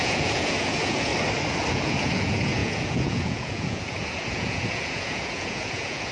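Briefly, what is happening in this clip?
Sea surf washing steadily against a rock breakwater, with wind on the microphone.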